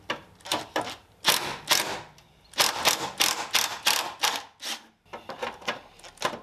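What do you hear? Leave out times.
Cordless impact driver hammering in several bursts with short pauses, rattling out a bolt from a car's rear body panel.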